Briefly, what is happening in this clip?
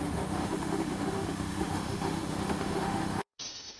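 Small gasoline engine of a vibratory plate compactor running steadily as it compacts fresh asphalt patching.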